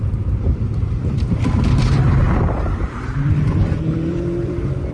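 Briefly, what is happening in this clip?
Chevrolet Cobalt's four-cylinder engine heard from inside the cabin, running steadily.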